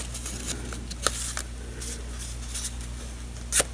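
A paper tag strip being folded by hand along its lines: faint paper creasing and handling with a few soft ticks, the loudest near the end, over a low steady hum.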